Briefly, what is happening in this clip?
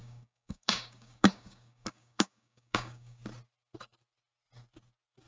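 Plastic display bezel of an HP 15s laptop lid being pressed down by hand, its retaining clips snapping into place in a run of sharp, irregular clicks.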